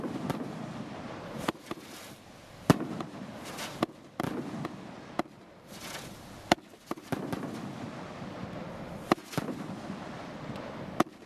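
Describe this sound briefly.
200-shot barrage firework cake firing.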